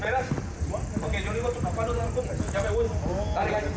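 Indistinct voices talking at a distance, too far off to make out, over a steady low rumble, with a few light clicks.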